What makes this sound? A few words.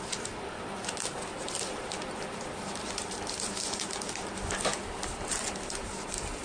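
plastic wrapper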